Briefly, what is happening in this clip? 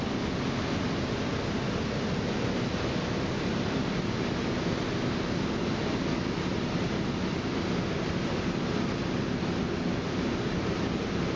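Samp BM 630 D double twist bunching machine running at production speed: a steady, even rushing noise with faint steady tones in it.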